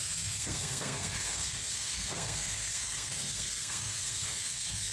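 Whiteboard eraser rubbing across a whiteboard in repeated wiping strokes, a soft hiss.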